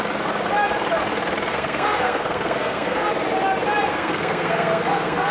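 Many people talking at once in an outdoor crowd, with no single voice standing out, over a steady low mechanical drone.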